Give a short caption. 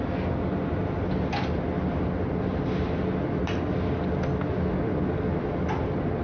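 Capacitor-discharge welding machine firing over and over under a stress test.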